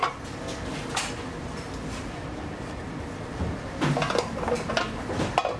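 Metal kitchenware clattering: a few sharp clinks and knocks, then a busier run of clatter near the end, over steady kitchen background noise.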